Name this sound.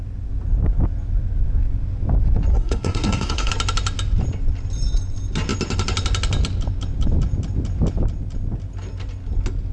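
hydraulic breaker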